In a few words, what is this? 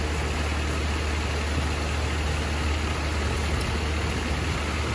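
street sweeper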